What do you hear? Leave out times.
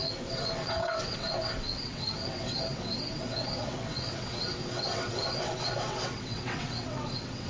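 Insects chirping steadily in a regular pulsing rhythm over a constant high-pitched hum, with a few sharp clicks and taps scattered through it, the loudest sounds present.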